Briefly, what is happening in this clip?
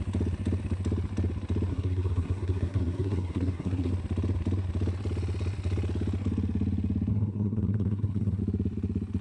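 A brand-new WPB Beast 190 pit bike's 190cc single-cylinder four-stroke engine running just after its first start from cold.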